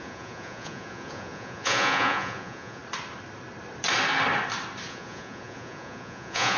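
Staple gun firing three staples through canvas into a wooden stretcher bar, each a sharp snap with a short ringing tail, about two and a half seconds apart.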